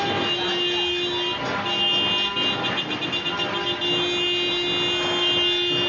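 Several horns sounding long, overlapping held blasts, with a short break about a second in: celebratory New Year honking.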